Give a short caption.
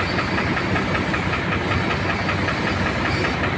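Suction-feed paint spray gun hissing steadily as compressed air atomises the paint, with a motor running steadily underneath.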